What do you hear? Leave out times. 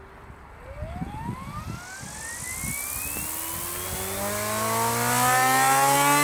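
Electric motor and rotor of an SAB Goblin Fireball RC helicopter spooling up.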